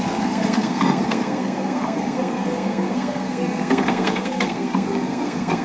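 Kobelco crawler excavator's diesel engine running steadily, with a few sharp metallic clanks about half a second in and again around three and a half to four and a half seconds in.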